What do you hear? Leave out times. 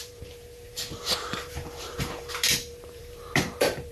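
Scattered light clicks and knocks of a handheld measuring tool being handled.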